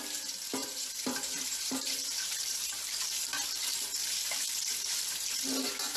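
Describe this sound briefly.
Hot oil sizzling in a wok, a steady hiss, with several knocks and scrapes of utensils against the pan.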